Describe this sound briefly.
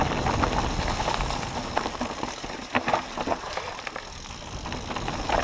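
Mountain bike riding down a rocky dirt singletrack, heard from a helmet-mounted camera: wind rumbling on the microphone and tyres crunching over dirt and stones, with sharp clicks and rattles of the bike over bumps.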